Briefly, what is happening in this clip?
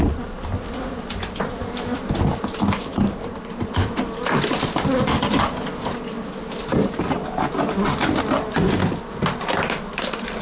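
Bone-dry honeycomb, empty of honey and brood, crunching and crackling in irregular bursts as it is cut out with a knife, over a steady buzzing of honeybees.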